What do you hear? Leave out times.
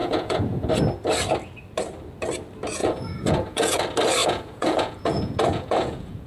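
Metal spatula scraping and stirring coarse mustard oil cake powder around a pan as it dry-roasts.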